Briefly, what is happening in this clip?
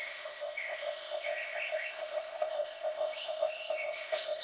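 Rainforest insects and birds.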